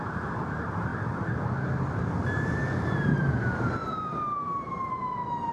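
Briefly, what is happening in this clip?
Sirens of Honda ST1300 ambulance motorcycles responding through traffic.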